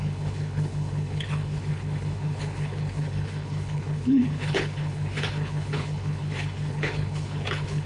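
Hand-fed eating: faint scattered chewing and mouth clicks over a steady, pulsing low hum, with a brief low murmur about four seconds in.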